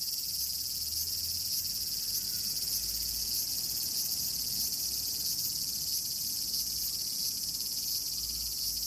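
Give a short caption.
Large brown cicada (aburazemi) singing a continuous high, sizzling buzz made of very rapid fine pulses.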